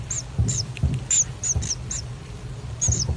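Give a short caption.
Common kingfisher nestlings squeaking in the nest burrow.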